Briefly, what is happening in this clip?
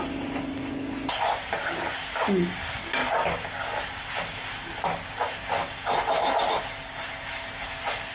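A perforated steel spoon scraping and stirring a mashed bitter gourd mixture around a non-stick pan in repeated strokes, over a light sizzle as the mixture cooks down on a steady flame to drive off its water.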